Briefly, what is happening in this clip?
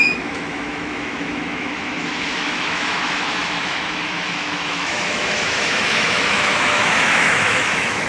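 Tatra KT8D5 articulated tram rolling along wet track in steady rain.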